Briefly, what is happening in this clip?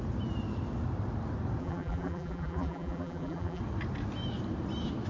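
Steady low outdoor background rumble. Over it, a few short, high, falling bird chirps.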